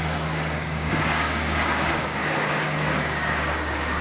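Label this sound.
aircraft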